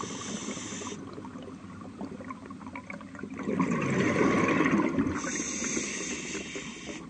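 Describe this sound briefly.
Scuba diver breathing through a regulator underwater.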